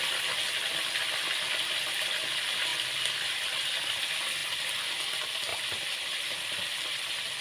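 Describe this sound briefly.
Milkfish frying in hot oil: a loud, dense sizzle with a constant crackle and spatter.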